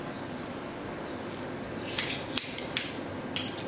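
Knife-sharpener parts being handled. A handful of short, sharp clicks and light scrapes come in the second half as the metal guide rod is taken out of its foam packing.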